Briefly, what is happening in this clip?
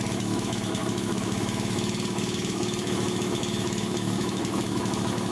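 1951 Homelite model DC generator's two-stroke engine running steadily and loud, on a freshly adjusted mixture and running well after 35 years of sitting.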